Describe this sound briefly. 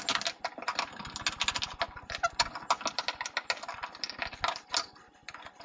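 Rapid, irregular small clicks and ticks of a screwdriver turning the small screws of the SD-card cover on the underside of an Amcrest bullet security camera, with the plastic housing being handled.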